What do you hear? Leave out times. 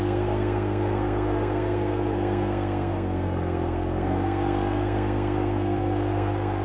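Polaris RZR side-by-side engine running steadily under way.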